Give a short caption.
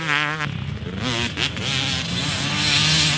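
Husqvarna TC250 250cc two-stroke motocross engine being ridden hard, its revs rising and falling over and over as the throttle is worked through corners and gear changes. The engine note breaks off and picks up again suddenly several times.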